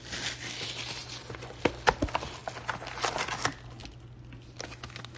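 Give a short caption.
A cardboard trading-card box being opened and its sealed foil card pack lifted out by hand.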